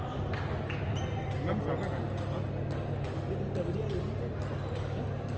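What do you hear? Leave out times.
Table tennis ball clicking off bats and table during rallies, in short sharp ticks, with background voices and a steady low hum in the hall.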